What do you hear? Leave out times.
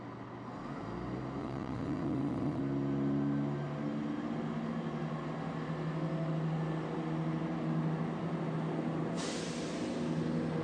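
Class 170 Turbostar diesel multiple unit pulling into a station platform.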